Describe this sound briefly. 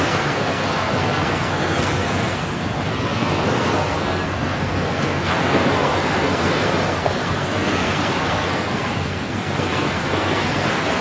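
Small waves washing onto a sandy beach.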